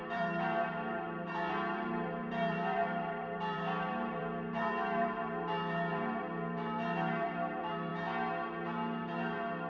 Cäcilienkloster, Köln - Sunday morning church bells
Sunday morning church bells at Cäcilienkloster Köln. relative silence after ringing, when the bells fade out slowly.
(Sony PCM D50)
Cologne, Germany, 12 January 2014